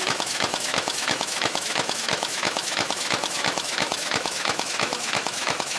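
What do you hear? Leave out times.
Signature FG carton folding machine running at speed, a fast, even mechanical clatter as 6-bottle carrier blanks are fed through.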